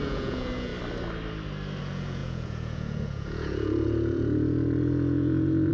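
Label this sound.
motorcycle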